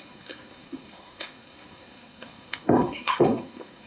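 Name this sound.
eating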